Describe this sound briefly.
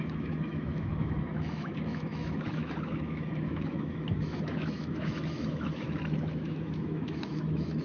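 Steady low hum from an electric fishing rig, with water sloshing as someone wades and works the probe.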